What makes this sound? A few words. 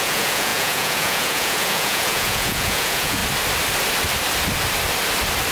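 rain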